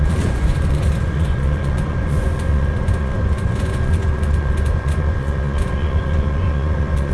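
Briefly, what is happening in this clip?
Dennis Trident double-decker bus's diesel engine and driveline heard from inside the lower deck: a loud low drone with a steady whine.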